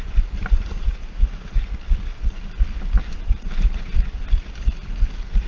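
Specialized mountain bike rolling over a rough dirt track, heard on the rider's camera: a constant jumble of low thuds and jolts from the bumps, with a few light rattles and clicks of the bike.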